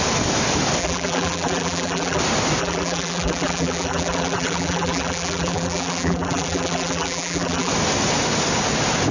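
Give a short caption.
Wind buffeting the microphone on a moving motorboat, over the steady rush of the boat's wake churning behind it. The noise is continuous and loud, with brief dropouts now and then.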